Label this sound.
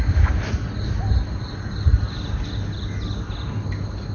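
insect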